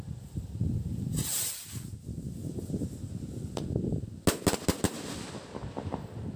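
Homemade firework rocket going off: a short hiss about one and a half seconds in, then a single crack and, under a second later, a rapid burst of four or five loud sharp bangs. Heavy wind rumble on the microphone runs underneath.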